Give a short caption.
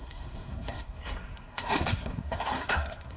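Knocks and scrapes of a metal shovel on stony ground as burning grass is beaten out.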